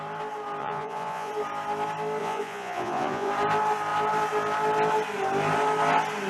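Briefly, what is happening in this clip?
Chevrolet Corvette V8 held at high revs in a burnout, rear tyres spinning and squealing.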